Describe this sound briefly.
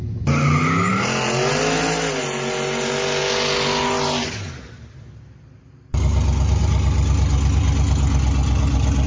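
Turbocharged LS V8 pickup engine revving hard.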